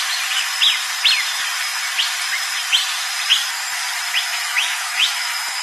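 A bird giving a run of short, sharp chirps, each a quick slide up or down in pitch, about ten of them over five seconds. A faint steady high whine runs underneath.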